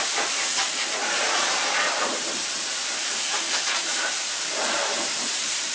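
Compressed-air blow gun on a coiled air hose hissing in one long, steady blast as it blows sanding dust off a freshly sanded teak-veneer tabletop, cutting off suddenly at the end.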